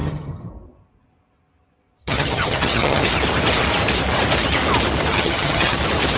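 Film-trailer soundtrack: a hit that dies away to near silence, then, about two seconds in, sudden sustained rapid machine-gun fire that continues unbroken.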